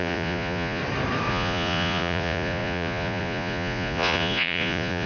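Snooker shot: a sharp click of the cue tip striking the cue ball about three and a half seconds in, then a louder click of the cue ball hitting another ball a third of a second later, over a steady background hum.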